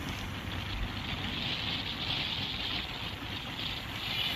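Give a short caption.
Wind rushing over the microphone and road noise from a vehicle moving along a highway, steady throughout.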